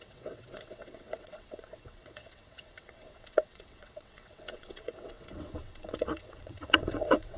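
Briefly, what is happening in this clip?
Underwater sound heard through a camera's housing on a diver's speargun: scattered crackling and clicks over a steady faint high whine, with now and then a soft rush of water.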